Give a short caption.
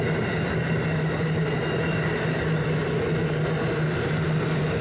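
Amtrak passenger train passing close at speed.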